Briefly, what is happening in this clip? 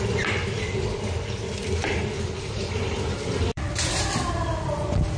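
Two sharp clinks of a metal fork against a ceramic plate over a low steady hum. After a cut come short bursts of hissing, from shrimp sizzling in butter in a pan as they are stirred.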